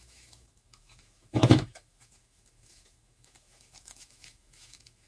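Satin ribbon petals rustling and crinkling faintly as a ribbon rose is turned and pressed in the hands, with one short loud thump about one and a half seconds in.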